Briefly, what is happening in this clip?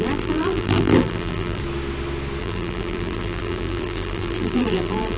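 Steady hum of an electric fan running.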